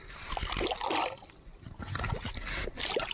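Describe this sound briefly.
A small trout splashing in shallow lake water as it comes off a spinner and is released.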